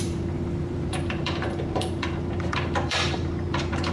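Small brass slotted masses clinking against each other and against a metal mass hanger as they are fitted on by hand: a dozen or so light, irregular metallic clicks, the loudest about two and a half seconds in.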